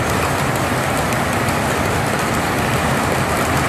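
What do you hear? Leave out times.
Long S gauge model freight train rolling past, its many cars' wheels making a steady rolling rattle on the track.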